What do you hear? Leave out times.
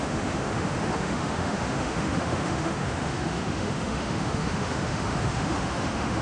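Rain-swollen creek in flood, its fast water rushing steadily over rapids.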